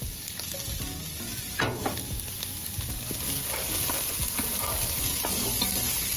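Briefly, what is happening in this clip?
Chopped red onion sizzling in olive oil in a pot on medium-low heat.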